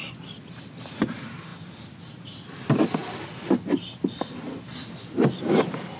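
Scattered soft knocks and rustling from a person shifting about inside a car. The loudest knocks come about three and five and a half seconds in, with a denser rustle at the very end.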